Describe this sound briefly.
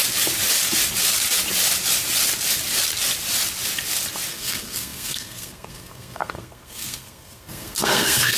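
Dry straw rustling and crackling as a hand rummages through it close up, in two long stretches with a short pause between.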